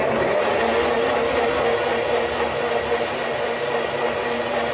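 Electric mixer grinder (mixie) running steadily at speed, its motor humming as the steel jar blends bananas for a banana shake.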